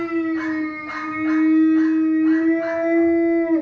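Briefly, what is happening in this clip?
Newfoundland dog howling: two long howls.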